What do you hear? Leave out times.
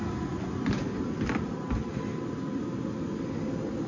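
Steady mechanical hum inside a yacht's galley, broken by a few sharp knocks.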